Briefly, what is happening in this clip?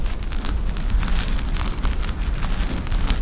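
Bubble wrap crumpled and squeezed between hands close to the microphones, a dense continuous crinkling crackle.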